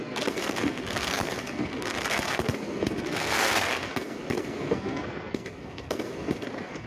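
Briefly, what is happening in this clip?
Aerial fireworks going off in a dense barrage.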